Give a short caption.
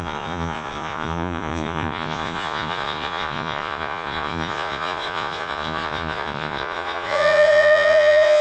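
Two narrow-gauge steam locomotives working hard up a gradient, their exhaust beats chuffing rapidly.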